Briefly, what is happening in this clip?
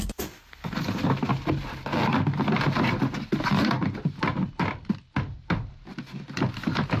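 Sound deadening mat being worked by hand: crackly handling of the sheets and their backing paper.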